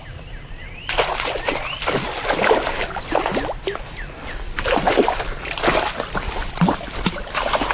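Hooked rainbow trout thrashing at the surface of a shallow creek: repeated irregular splashes of water, the loudest about four and a half seconds in.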